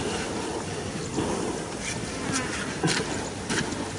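A short wooden-handled hoe chops into damp clay soil twice near the end, two short sharp thuds. Under them runs a faint steady buzz.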